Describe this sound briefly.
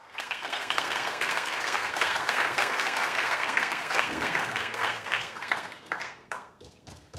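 Audience applauding.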